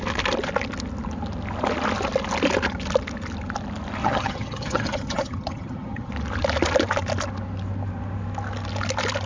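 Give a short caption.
Hands sloshing and swishing wet sand through muddy, foamy water in a plastic tub.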